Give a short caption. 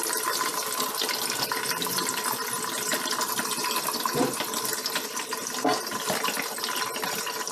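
Tap water running steadily into a stainless steel sink where a kettle stands, with three sharp metal knocks.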